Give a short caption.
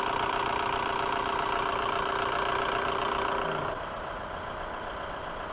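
Volkswagen 1.9 L ALH TDI diesel engine idling steadily while it warms up after a thermostat replacement.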